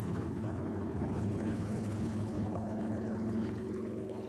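Motorcycle engines running as bikes ride slowly past at low speed, a steady low engine sound whose pitch rises slightly in the second half as one throttles up.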